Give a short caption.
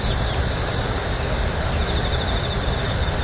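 Steady high-pitched chorus of insects over a faint low background rumble.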